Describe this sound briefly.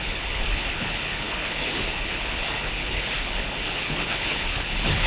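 Fast river water rushing and splashing through a low tunnel around a kayak, a steady hiss with a low rumble of wind and handling noise on the microphone.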